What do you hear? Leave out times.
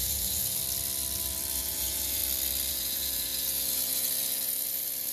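Miniature live-steam roller model running under its own power across a metal bench: its tiny engine gives a steady, fast buzzing whir with a constant high hiss over it, swelling and easing slightly as it moves.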